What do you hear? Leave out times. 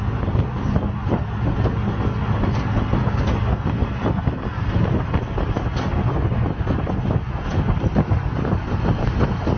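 Auto-rickshaw's engine running steadily as it drives along, with road and wind noise, heard from inside the open cab.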